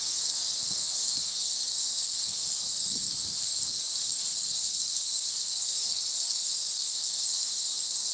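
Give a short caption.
Steady, high-pitched insect chorus, a continuous shrill drone with no break.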